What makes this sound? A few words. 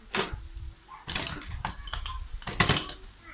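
carburetor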